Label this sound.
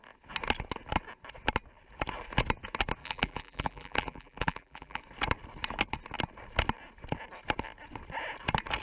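footsteps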